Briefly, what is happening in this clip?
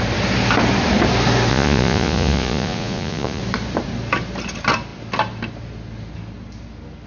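Clicks and clatter of a plastic steam iron's housing, its sole plate and a screwdriver being handled and knocked on a wooden workbench during disassembly.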